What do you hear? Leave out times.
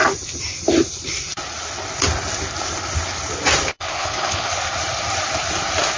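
A spatula stirring and scraping onions and tomatoes frying in a clay pot, in bouts of quick strokes, with a steady sizzle between them.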